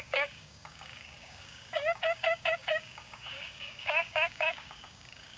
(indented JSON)
{
  "title": "Taomi Ln., Puli Township - Frogs chirping",
  "date": "2015-08-11 21:09:00",
  "description": "Frogs chirping, Insects sounds\nZoom H2n MS+ XY",
  "latitude": "23.94",
  "longitude": "120.94",
  "altitude": "463",
  "timezone": "Asia/Taipei"
}